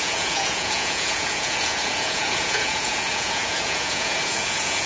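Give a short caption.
Belt-driven metal-spinning lathes running steadily while aluminium pots are spun on them, a continuous mechanical clatter with occasional sharp metal knocks.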